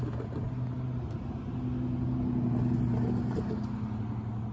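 A motor vehicle's engine running close by: a steady low hum that swells to its loudest about three seconds in, then eases off.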